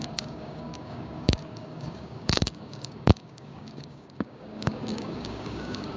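A few sharp clicks and taps, scattered and irregular, over a low background hiss. The loudest cluster comes around the middle.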